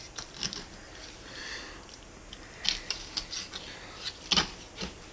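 Fillet knife cutting into a walleye behind the gill plate, pressed down through scales and bone. It makes scattered faint crunches and clicks, the loudest near the end.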